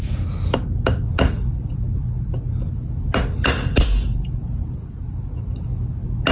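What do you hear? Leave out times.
Small hammer tapping a roll pin punch to drive the bolt catch roll pin into an AR-15 lower receiver.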